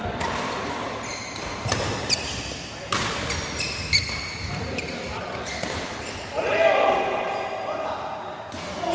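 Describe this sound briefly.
Badminton rally in a large, echoing indoor hall.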